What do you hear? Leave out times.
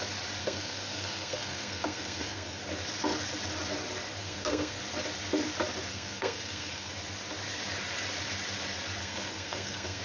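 Paneer, tomato and onion sizzling in a frying pan while being stirred with a steel spoon, the spoon clinking against the pan now and then.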